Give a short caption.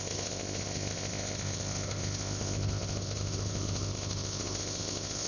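Supercharged Pro Mod drag car engine.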